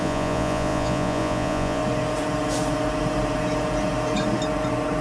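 A steady electrical hum with several fixed tones over faint room noise, with a few very faint ticks.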